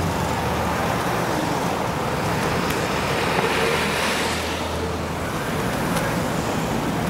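Steady road traffic on a multi-lane city avenue: cars passing with tyre and engine noise. A nearby truck adds a low engine hum that swells in the middle and fades out about five seconds in.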